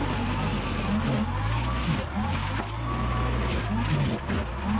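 Compact diesel tractor running under load, its rear PTO-driven mulcher chewing into brush and small trees. The engine pitch sags and recovers several times as the mulching head bites into the wood.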